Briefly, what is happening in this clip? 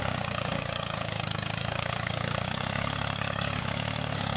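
Tractor-style engine running steadily.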